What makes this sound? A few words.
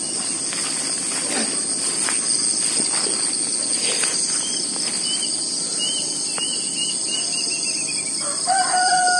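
rooster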